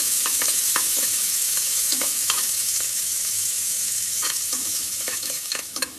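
Chopped onion frying in hot oil in a pressure cooker, a steady sizzle, with clicks and scrapes of a utensil against the pot as it is stirred. The sizzle drops much quieter about five and a half seconds in.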